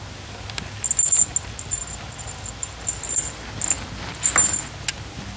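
Scottish Fold kitten playing with a feather toy on a rug: faint scattered clicks and rustles, the sharpest about one and a half seconds in.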